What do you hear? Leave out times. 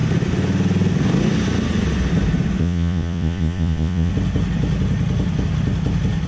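Harley-Davidson Forty-Eight's air-cooled V-twin running steadily through an aftermarket Screamin' Eagle exhaust, a full but not very loud note.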